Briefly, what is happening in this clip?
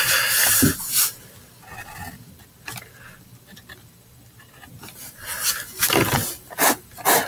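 Drawing strokes scratching across notebook paper close to the microphone.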